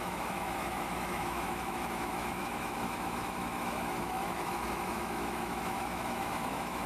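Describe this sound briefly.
Small gasoline engine of a hydraulic rescue-tool power unit running steadily at high speed, driving the extrication tools.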